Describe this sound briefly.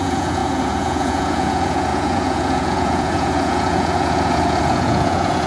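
A rice combine harvester's engine running steadily as the machine cuts paddy.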